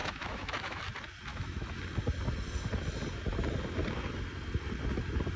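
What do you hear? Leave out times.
Wind rushing and buffeting over the microphone of a moving motorcycle, with a steady low rumble of engine and road underneath.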